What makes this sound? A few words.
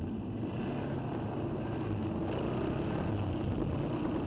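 race car engine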